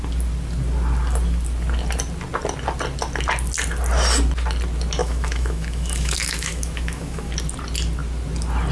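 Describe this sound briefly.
Close-miked chewing of a mouthful of creamy Alfredo spaghetti, with irregular sharp mouth clicks, over a low steady hum.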